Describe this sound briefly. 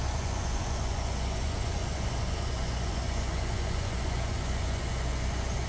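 Tour helicopter in flight: a steady, loud drone of rotor and engine.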